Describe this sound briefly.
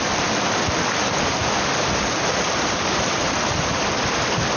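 Shallow rocky mountain stream running over boulders and cobbles: a steady, even rush of water.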